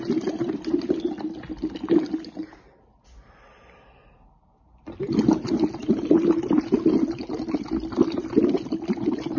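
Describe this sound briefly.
Breath blown through a plastic tube into water, bubbling steadily in three long exhalations with short pauses between: a blow-bottle breathing exercise for the lungs.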